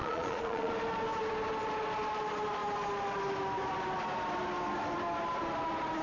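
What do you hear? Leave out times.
Roller coaster train running along its track with a loud, steady rolling roar.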